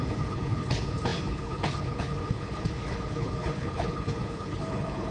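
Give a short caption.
Passenger train running, heard from aboard: a steady low rumble with the wheels clacking over rail joints.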